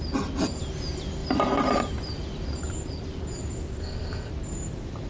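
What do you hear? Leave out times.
Kitchen knife chopping through button mushrooms onto a wooden cutting board.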